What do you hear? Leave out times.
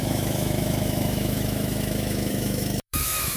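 Lawn mower engine running steadily while cutting grass.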